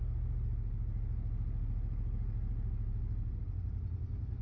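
1970 Plymouth Fury III's engine and exhaust running as the car drives at low speed: a steady low rumble, picked up by a camera mounted on the hood.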